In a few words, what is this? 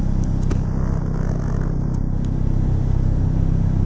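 engine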